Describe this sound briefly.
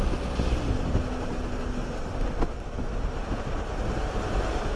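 BMW F800 parallel-twin motorcycle engine running while riding, under steady wind and road noise on the microphone.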